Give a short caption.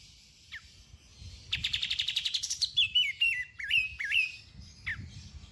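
Olive-winged bulbul (kapas tembak) singing.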